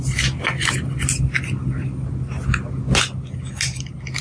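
Sharp clicks and crackles as hands handle clear slime and a plastic blush compact, with one louder click a little after three seconds in.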